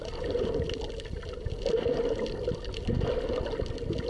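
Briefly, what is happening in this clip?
Water heard by a camera held underwater: a continuous muffled sloshing and bubbling that swells and ebbs unevenly.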